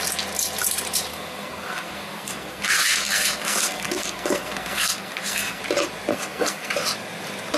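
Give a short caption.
Wet basmati rice scraped by hand out of a plastic bowl into a pot of water: soft wet squishing with irregular splashes, drips and small clicks, and a couple of louder splashy bursts.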